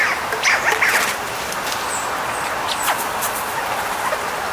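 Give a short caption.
Small birds chirping in short, high calls scattered throughout.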